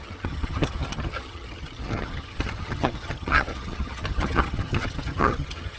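Mountain bike riding fast down a dirt trail: tyres rolling over dirt and roots with a steady low rumble, and the bike clattering and rattling in many short knocks over the bumps.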